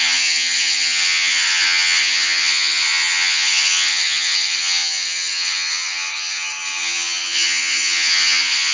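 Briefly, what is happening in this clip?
Power tool working a steel screw clamped in a vise, a continuous grinding hiss over a steady motor tone that shifts in pitch a few times.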